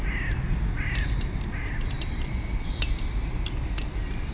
inside the pool, mariborski otok - white dots, walking
blue deepens with dark clouds below puddles, pink raincoat with white dots, who would imagine more disturbing creature in this greenish-scape ...